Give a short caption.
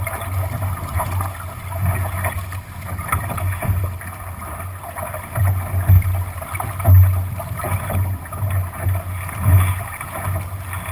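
Wind buffeting the microphone of a camera mounted on a Lightning sailboat's deck, over water rushing along the hull as the boat sails under spinnaker. The rumble comes in irregular gusts.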